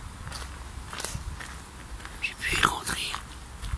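Footsteps crunching on a fine gravel path at a walking pace, each step a faint short scrape. About three quarters of the way through there is a short, louder breathy hiss, like a whisper or breath near the microphone.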